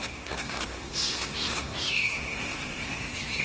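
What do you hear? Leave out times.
Birds calling: faint, repeated short chirps that swoop down and level off.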